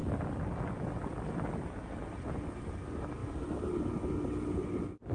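Motorboat engine running under way, with wind buffeting the microphone. The sound drops out for a moment near the end.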